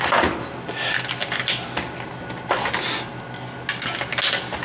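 A scatter of light, irregular clicks and taps of ammunition and gear being handled at a shooting-range bench, with a couple of sharper clicks.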